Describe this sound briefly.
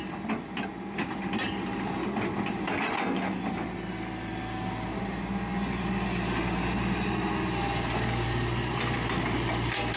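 Hitachi Zaxis 120 excavator's diesel engine running steadily under a log-grapple load.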